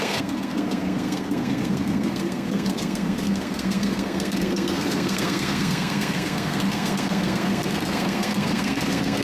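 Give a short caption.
N-scale model train running: the locomotive's small electric motor whirring steadily with a low hum as it hauls freight wagons along the track.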